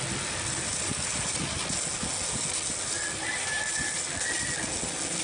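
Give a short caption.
Laser engraving machine running: a steady low mechanical hum with light, irregular ticking.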